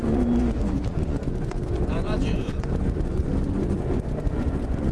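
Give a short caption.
Rally car engine heard from inside the cabin, driven hard on a snowy stage: the engine note climbs and drops repeatedly with throttle and gear changes.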